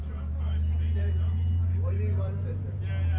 neoscenes: tourists on the late night 333 bus
Bondi Junction NSW, Australia, 21 November 2009, 12:59